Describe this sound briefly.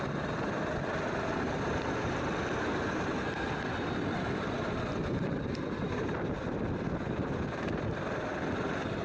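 Kart engine running hard, heard close up from on board, with a dense buzzing drone.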